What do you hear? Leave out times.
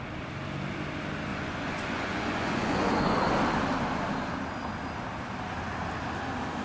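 Road traffic: cars driving along a town street.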